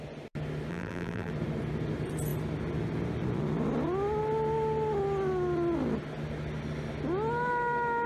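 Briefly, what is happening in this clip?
A tabby-and-white domestic cat yowling: two long, drawn-out yowls.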